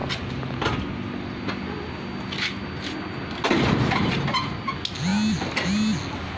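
Mitsubishi Colt Diesel truck cab door being unlatched and swung open: scattered clicks of the latch and handle, a loud clatter about three and a half seconds in, then two short squeaks a little over half a second apart, over a low steady hum.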